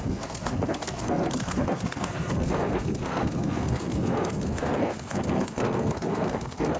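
Hoofbeats of horses moving quickly on a dirt and gravel track, heard from the saddle of one of them as a dense, steady run of hoof strikes.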